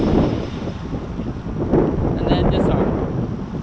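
Strong wind buffeting the microphone in gusts, a heavy rumble.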